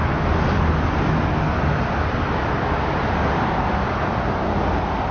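Steady road traffic noise: a continuous wash of passing cars with a low engine hum underneath.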